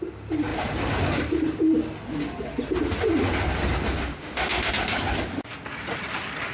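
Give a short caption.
Racing homer pigeons cooing.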